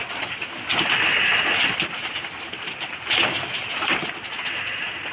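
Bamboo cooking tube being tapped and shaken over a steel plate to empty out cooked chicken: a few scattered knocks and scrapes, the sharpest about three and a half seconds in.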